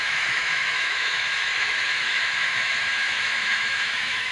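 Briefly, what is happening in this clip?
H0-scale model trains running on the layout: a Piko BR130 sound decoder plays its recorded Ludmilla diesel engine sound through a small speaker over the steady whine of the motors and the rolling of wheels on the rails.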